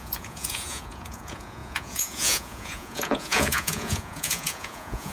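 Light metallic jingling of keys with several sharp clicks and rattles as a metal door is opened and passed through.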